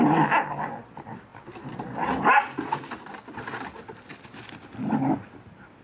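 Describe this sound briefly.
Border collies and another dog play-fighting, growling and barking in many short, irregular bursts, some of them loud.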